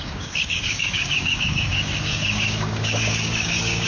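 An insect chirping in a high, rapid pulsing call of about five pulses a second, starting about half a second in, over a low, steady motor hum.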